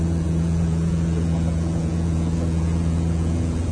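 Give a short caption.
Cessna 152's four-cylinder Lycoming O-235 engine and two-blade propeller droning steadily in flight, heard inside the cabin.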